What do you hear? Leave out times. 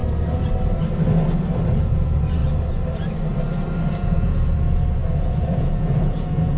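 Volvo L60H wheel loader's diesel engine running steadily under load while it pushes snow with a V-plow: a continuous low rumble with a faint steady whine above it.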